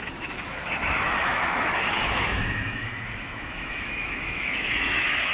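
Road traffic: cars passing one after another, tyre noise swelling and fading about one and a half seconds in and again near the end, over a steady low rumble.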